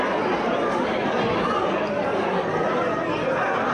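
Crowd chatter: many people talking at once in overlapping conversations, with no single voice standing out.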